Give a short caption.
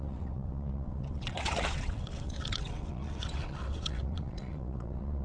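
Water splashing and sloshing as a hooked river smallmouth bass thrashes at the surface near the landing net.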